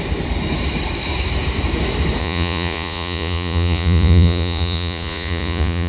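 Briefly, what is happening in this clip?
Two coupled Class 350 electric multiple units pulling out over curved pointwork, their wheels squealing with several high steady tones over a low rumble.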